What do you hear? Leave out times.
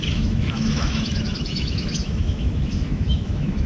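Outdoor ambience: birds chirping and trilling repeatedly over a steady low background rumble.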